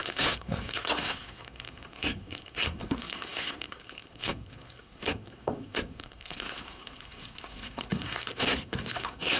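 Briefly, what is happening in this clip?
Hands kneading, stretching and squeezing a large mass of glossy slime mixed with small bits, making a run of sticky crackles, pops and tearing sounds.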